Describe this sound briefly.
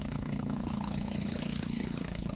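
Sharp clicks of a key and latch on a truck's metal side storage box.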